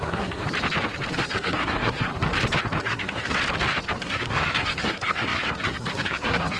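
Wind rushing and buffeting over the microphone of a motorcycle riding at speed, a steady roar with irregular gusts.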